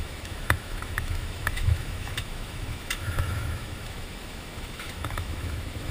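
Giant Faith 2 downhill mountain bike rolling slowly over a rocky trail and coming to a stop: scattered light clicks and rattles at uneven intervals over a faint low rumble.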